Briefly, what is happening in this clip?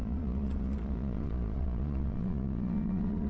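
Lotus Evora 410 Sport's supercharged 3.5-litre V6 heard from inside the cabin under hard acceleration on track.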